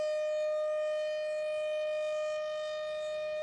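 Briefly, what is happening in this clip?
1956 Federal Sign & Signal Thunderbolt 1000 Series A1 siren, a blower-driven chopper siren, sounding a loud steady-pitched alert tone.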